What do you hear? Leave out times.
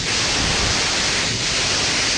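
Southern Railway 630, a 2-8-0 steam locomotive, with steam hissing steadily and loudly from its open cylinder drain cocks.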